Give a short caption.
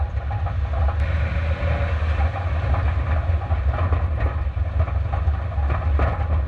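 Subaru Outback driving fast over a rough dirt and gravel race course: a steady low rumble of engine, tyres and wind, with constant rattling and many short knocks from rocks and the suspension.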